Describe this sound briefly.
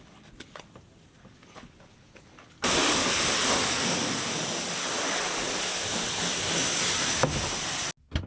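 Pressure washer spraying water.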